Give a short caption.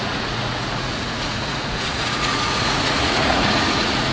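City street traffic in the rain: engines running and tyres hissing on wet asphalt over a steady wash of rain noise.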